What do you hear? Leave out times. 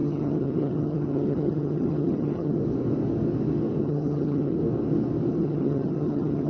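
Gas burner of a home-made furnace running steadily at full heat while copper melts in the crucible.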